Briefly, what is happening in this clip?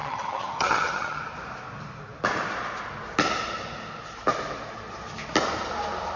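Pickleball doubles rally.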